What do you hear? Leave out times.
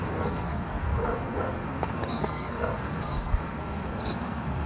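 Briard puppies whining and yipping in play: a handful of short, high-pitched whines and a few yips.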